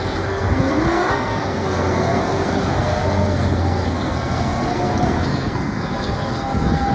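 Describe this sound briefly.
New Holland T7.290 tractor's six-cylinder diesel engine running as the tractor drives and manoeuvres.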